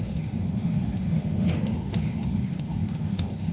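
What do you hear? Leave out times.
Twig fire burning in a tandoor oven as it is heated for baking rotis: scattered crackles and pops over a low steady rumble.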